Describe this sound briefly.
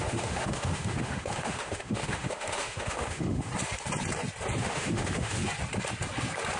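Live fish thrashing and slapping against each other and the netting inside a wire-framed net trap as it is dragged over wet mud at the water's edge, making rapid, irregular knocks and slaps.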